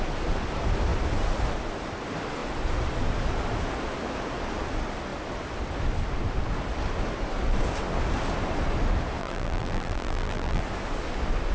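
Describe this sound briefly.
Wind gusting on the microphone, with uneven low rumbles, over a steady wash of waves.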